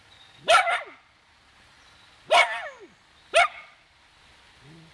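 Small dog barking at a hedgehog: three sharp barks, the second and third about a second apart.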